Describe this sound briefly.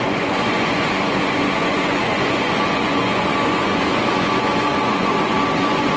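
Pellet mill machinery running: a loud, steady industrial drone from the large electric drive motors and the mills, with a constant low hum and a higher whine over it.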